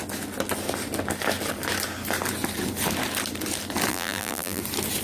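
Clear plastic sheet protector crinkling and crackling in irregular small clicks as it is handled and a card with a crochet sample is slid inside.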